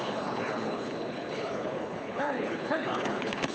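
Chatter and scattered calls from a crowd in a large hall, with voices rising about two seconds in. Near the end, a quick run of sharp clicks and knocks as two sabre fencers close and one lunges.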